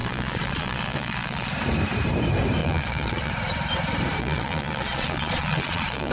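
A vehicle's engine running steadily under an even rush of noise.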